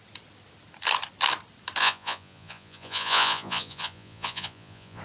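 Standard Rubik's-brand 3x3 cube being turned by hand: irregular plastic clicks and clacks as its layers are twisted, starting about half a second in.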